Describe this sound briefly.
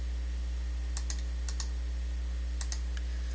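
Scattered sharp clicks of a computer mouse, some in quick pairs, over a steady low electrical hum.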